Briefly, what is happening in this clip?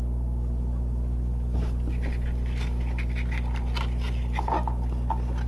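Cardstock crinkling and rustling under the hands as a glued paper box card is pressed and folded, a few short scattered crackles and taps over a steady low hum.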